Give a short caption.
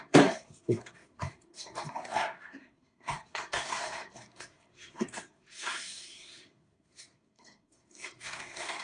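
Scissors slitting the packing tape along the seams of a cardboard box, in irregular bursts of scraping and ripping with occasional knocks on the cardboard.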